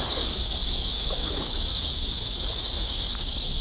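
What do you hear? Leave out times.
A steady, high-pitched chorus of summer insects.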